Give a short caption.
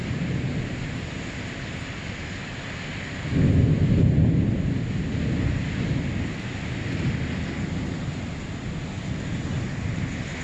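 Heavy rain falling steadily during a thunderstorm, with two loud low rolls of thunder.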